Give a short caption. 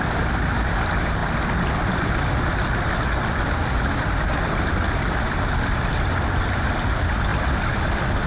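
Small garden-pond waterfall splashing steadily over stacked stones into the pond, with a low rumble underneath.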